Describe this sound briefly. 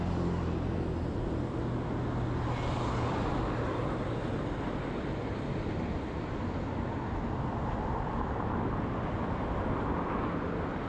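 Street traffic heard from a bicycle: motor vehicles passing.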